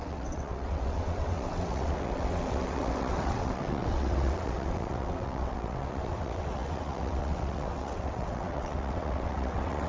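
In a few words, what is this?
traffic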